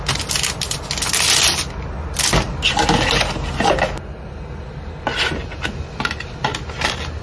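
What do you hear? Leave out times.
A plastic package and mesh sheets being handled, opened and torn, crackling and rustling, with sharp clicks and scrapes against plastic flower pots as a pot's drainage hole is lined.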